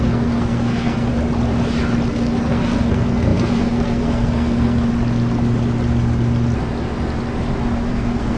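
Steady rushing and bubbling of water in live-fish tanks over a constant low hum from the tank pumps, with a few soft hissing swells early on and a brief louder bump near the end.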